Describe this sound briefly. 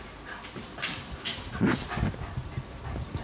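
A wire-haired dachshund puppy and a German Shorthaired Pointer play-fighting on a stone-flagged floor: scuffling.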